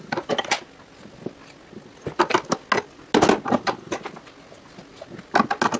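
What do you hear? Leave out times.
Repeated small clicks and knocks of a nut driver working the jaw screws of a homemade wooden lathe's four-jaw chuck, adjusted to take out a wobble.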